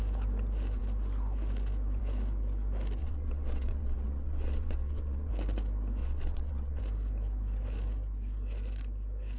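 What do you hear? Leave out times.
Close-miked crunching and chewing of baked clay pot pieces held against a lavalier microphone: many small sharp crackles over a steady low electrical hum.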